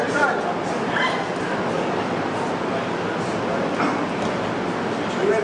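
A crowd of spectators talking and calling out in a large hall, with short high-pitched shouts over steady background noise.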